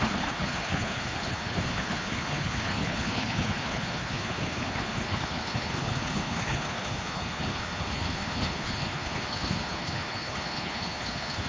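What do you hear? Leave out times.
Class 66 diesel-electric locomotive, with its two-stroke V12 diesel running, draws a train of loaded china clay hopper wagons slowly past, its rumble growing louder as it comes near.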